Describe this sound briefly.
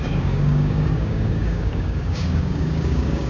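Street traffic: a steady low rumble of vehicle engines, with a few faint high squeaks.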